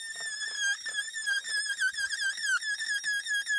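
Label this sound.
power tool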